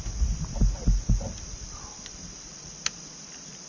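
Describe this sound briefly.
Steady, evenly pulsing chorus of night insects.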